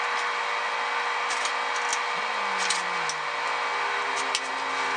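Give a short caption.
Metal parts and hand tools clicking and clinking at a home-built radial drill as it is assembled by hand.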